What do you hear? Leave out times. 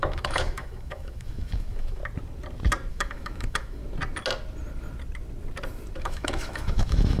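Irregular light metallic clicks and taps as Allen bolts are worked up into a Buell engine's oil pump by hand with a hex key.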